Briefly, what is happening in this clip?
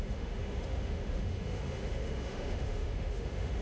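Car on the move: a steady rumble of engine and road noise.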